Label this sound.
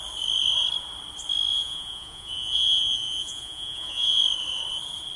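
cricket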